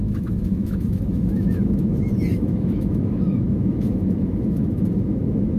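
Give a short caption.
Airbus A321neo landing rollout heard from the cabin.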